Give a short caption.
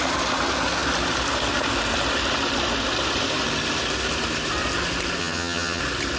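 A small waterfall splashing into a pool.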